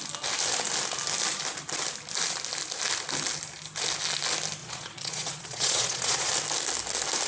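Thin plastic bread bag crinkling and rustling as it is fingered and worked open; the crinkling stops just before the end.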